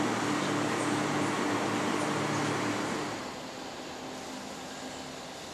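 Transperth A Series electric train standing at the platform with its doors open, humming steadily in several pitches. About three seconds in, the sound drops to a quieter, thinner hum.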